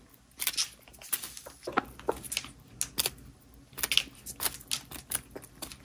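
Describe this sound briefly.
Serama bantam roosters pecking at napa cabbage leaves.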